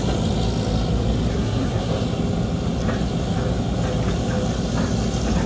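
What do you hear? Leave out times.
Diesel engines of heavy construction machinery, excavators and concrete mixer trucks, running steadily.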